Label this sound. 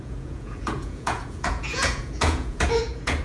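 vacuum hose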